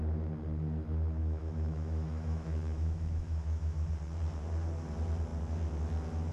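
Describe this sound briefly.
Multirotor drone's motors and propellers running steadily in flight, a loud even hum with several held tones.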